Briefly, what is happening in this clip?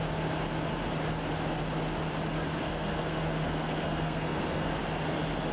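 Class 50 diesel locomotive's English Electric 16-cylinder engine running with a steady, unchanging hum as the locomotive creeps slowly forward.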